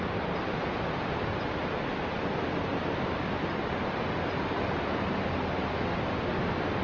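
Steady wash of distant ocean surf, heard as an even hiss with no single wave breaking out above the rest.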